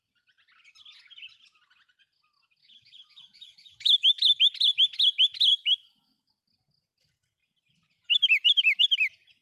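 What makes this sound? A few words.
bulbul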